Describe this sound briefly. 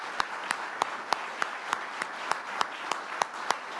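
A roomful of people applauding.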